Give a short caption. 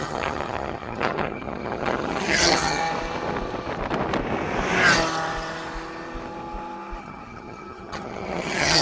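Ferrari 360 Modena's flat-plane V8 revving hard on track.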